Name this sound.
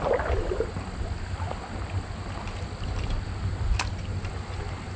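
outdoor ambience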